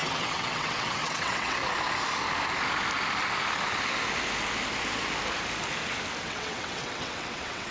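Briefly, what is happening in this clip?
Road traffic on a rain-soaked street: a coach's engine passing, over a steady hiss of wet tyres and rain.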